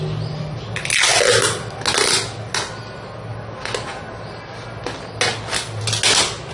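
Parcel packing: a series of short rustles of wrapping material being handled, the loudest two about a second and one and a half seconds in.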